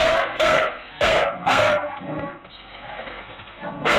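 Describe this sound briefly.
Welsh Springer Spaniel barking over and over in quick runs of short, loud barks, broken by a few brief pauses.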